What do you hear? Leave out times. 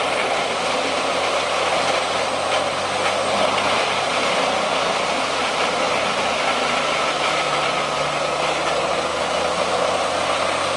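Morbark 30RXL wood chipper running at full power and chipping logs fed in by its loader crane, a loud, steady machine noise that does not let up.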